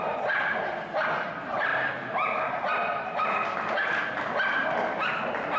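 Miniature schnauzer barking in a steady run of high-pitched barks, a little under two a second, each rising sharply at its start.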